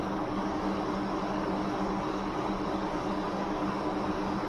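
Monarch CY engine lathe running under power, its spindle and gearing giving a steady hum with two low tones over an even mechanical whir.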